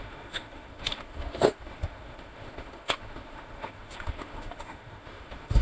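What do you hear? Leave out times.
Close-miked eating sounds: sipping soup from a wooden spoon and chewing instant noodles, beef skin and meatballs, with many small wet mouth clicks.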